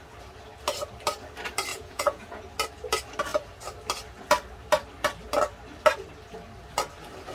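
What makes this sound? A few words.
cutlery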